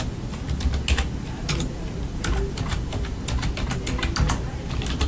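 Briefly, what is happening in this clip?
Typing on a computer keyboard.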